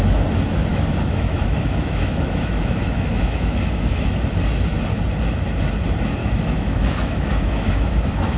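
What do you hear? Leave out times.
Freight train's loaded flatcars rolling across a steel railroad trestle: a steady, heavy rumble with the clatter of wheels on the rails.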